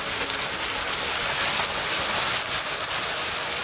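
Heavy, wind-driven rain pelting a car in a severe thunderstorm: a steady, dense rush of noise with a few brief louder spatters near the end.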